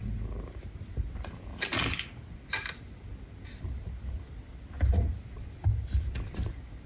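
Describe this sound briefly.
Irregular clicks, taps and scratches of a kitten's paws and claws on a plastic mouse-chase cat toy and its scratch-pad top, with a few soft low thumps.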